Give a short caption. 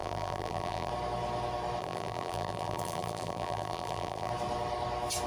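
Steady low room hum of several even tones, with a couple of faint clicks; no clear sound of the brush.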